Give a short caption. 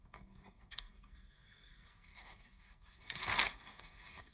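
Paper record sleeve rustling as a vinyl LP is handled.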